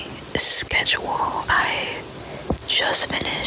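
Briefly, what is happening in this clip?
A person whispering close to the microphone, in soft breathy phrases broken by many small clicks.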